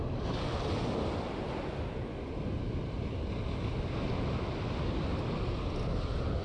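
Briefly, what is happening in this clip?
Surf washing in over a shallow beach with a steady rush, mixed with wind buffeting the microphone.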